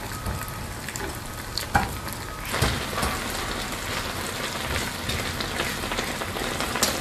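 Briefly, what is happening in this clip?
Ground beef simmering in liquid in a nonstick frying pan, a steady crackling sizzle and bubble, while a silicone spatula stirs it.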